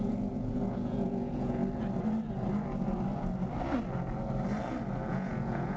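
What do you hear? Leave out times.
Racing engines of Jersey speed skiff boats running at race speed on the course: a steady engine drone with a couple of brief shifts in pitch.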